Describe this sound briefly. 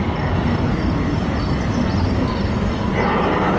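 Nature soundtrack of a projected jungle show.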